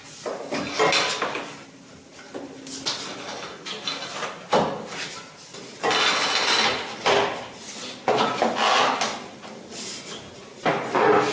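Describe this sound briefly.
Hands working on car parts: irregular rubbing, scraping and knocks.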